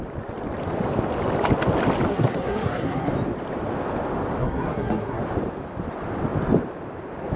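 Wind buffeting the microphone over waves slapping around a small open boat, with a few brief knocks about one and a half seconds in and again near the end.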